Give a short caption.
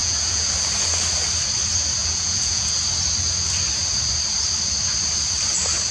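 Insects droning steadily, a high buzz held in two close pitches, over a faint low rumble.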